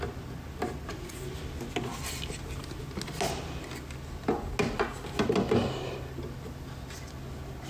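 Small clicks of a screwdriver driving a screw through a rubber corner bumper into a wireless microphone receiver's metal case, then several sharp knocks and clicks about halfway through as the receiver is handled and turned over on a stone tabletop.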